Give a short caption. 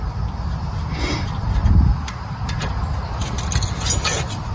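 Steel sickle-mower knife sections and their bolts handled on the cutter bar.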